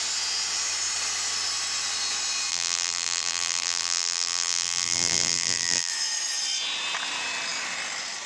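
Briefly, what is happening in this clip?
Makita circular saw running and cutting, a loud steady whine with a hiss of the blade in the cut.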